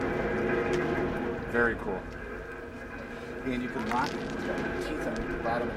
Corniglia, in front of restaurant Cecio - transporting contaprtion
recording of a simple transporting vehicle moving on a single rail. basically a motor that tows two carts. such contraptions are used commonly in this area by vineyard workers and construction workers to transport tools, materials and grapes up and down the hill. you can see it when you switch to street view. around 1:00-2:15 I recorded the resonating cover of the transporter. although the machine was already quite away the metal box was ringing, induced by the throbbing rail. later an excited american guy talking about the device, giving a thorough explanation how this machine works to his wife.
Corniglia, La Spezia, Italy, 4 September 2014